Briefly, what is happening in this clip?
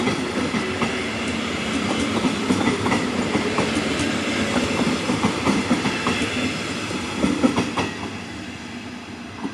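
DB Class 146 electric locomotive (Bombardier TRAXX) hauling a double-deck regional train past.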